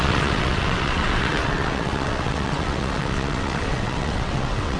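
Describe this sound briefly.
Street traffic noise.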